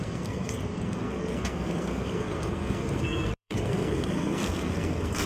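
Steady street and traffic noise, with a plastic bag crinkling now and then as it is handled. The sound cuts out briefly just before three and a half seconds in.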